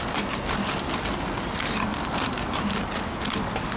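Flat wooden spreader working beaten egg across a jianbing crepe on a hot round griddle, over a steady low crackle, with scattered light clicks and taps.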